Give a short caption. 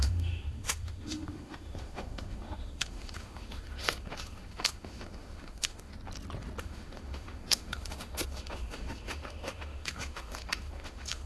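Close-miked eating sounds: chewing and biting soft malai chaap and rumali roti, with many short wet smacks of lips and fingers as she licks her fingers.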